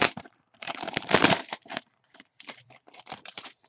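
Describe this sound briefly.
Plastic wrapper of a trading-card box topper pack crinkling as it is opened by hand.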